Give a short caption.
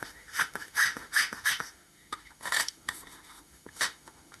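Plastic toy car wash playset being handled with a toy car.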